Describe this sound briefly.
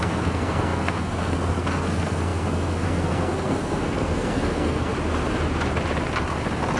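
Locomotive fitted with a snowplow blade ploughing through a deep snowbank: a steady low drone from the train under a continuous rushing hiss of snow being thrown up and spraying over the microphone.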